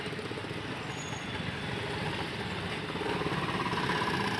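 Street traffic: auto-rickshaw and motorcycle engines running, getting louder about three seconds in as a vehicle passes close.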